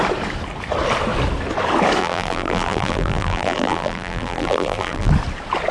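Sea water sloshing and splashing around the legs of someone wading deep through the shallows, in irregular surges about once a second.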